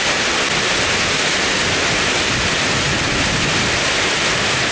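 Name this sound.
rain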